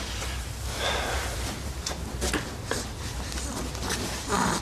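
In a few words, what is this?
breathing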